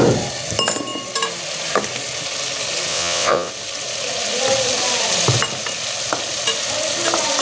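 Onion-tomato masala gravy frying and sizzling in an aluminium pot over a wood fire, a steady hiss broken by scattered sharp pops and crackles.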